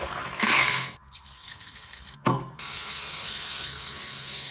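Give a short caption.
Cookie-making sounds: chocolate chunks falling into dough in a glass bowl.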